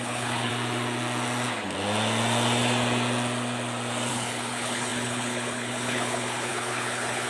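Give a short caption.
Stihl backpack leaf blower running at high throttle, blowing air.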